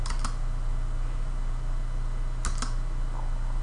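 Two faint, quick double clicks about two and a half seconds apart, like controls being pressed on a computer, over a low steady hum.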